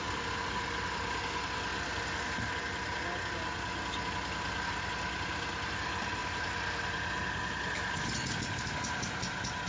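An engine idling steadily with a constant hum. Near the end, an irregular crackling rustle joins in.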